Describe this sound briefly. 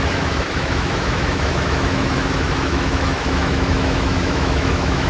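Steady ventilation fan noise: an even rush of air with a constant low hum.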